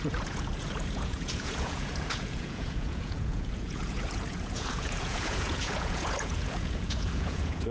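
Wind rumbling on the microphone, with a few crunching footsteps on wet gritty sand and shards.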